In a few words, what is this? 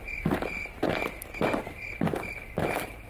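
footsteps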